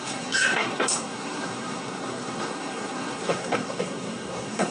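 Kitchen handling noises: a cluster of three or four sharp clicks and knocks about half a second to a second in, then a few lighter knocks later, over a steady machine hum.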